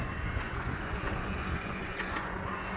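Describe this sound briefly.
Riding noise from a Bosch-driven e-bike at about 20 km/h on a paved road: wind buffeting the microphone over tyres rolling on asphalt.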